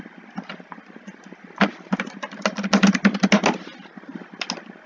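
Typing on a computer keyboard: a quick run of key clicks lasting about two seconds, then a couple of separate clicks near the end.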